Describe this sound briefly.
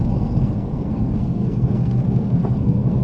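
Alfa Romeo 159 2.4 JTDm's five-cylinder diesel engine pulling on the road, together with steady tyre and road rumble. The engine note shifts several times as the car accelerates and changes gear.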